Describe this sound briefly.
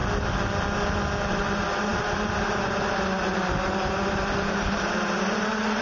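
Steady hum of a Yuneec Typhoon H hexacopter's motors and propellers in flight, holding one pitch, with a fluctuating low rumble underneath.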